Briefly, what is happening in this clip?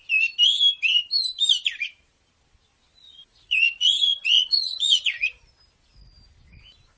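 Oriental magpie-robin singing.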